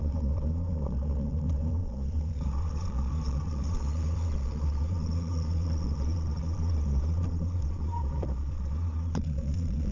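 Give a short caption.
Steady low rumble of wind buffeting an action camera's microphone and cyclocross bike tyres rolling along a forest path at race pace.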